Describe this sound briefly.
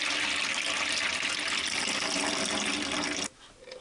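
Water running and pouring into a stainless-steel kitchen sink while seeds are rinsed in a blender jar, with the chaff and soapy saponin water poured off.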